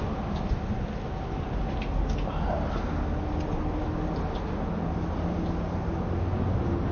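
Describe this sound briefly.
Coolant running out of an open radiator drain as a steady noise, with a few light clicks and knocks of handling along the way.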